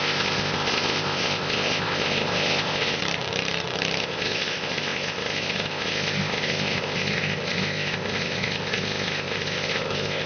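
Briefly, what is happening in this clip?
International Harvester garden tractor's engine running hard and steadily under load as it drags a weight-transfer pulling sled.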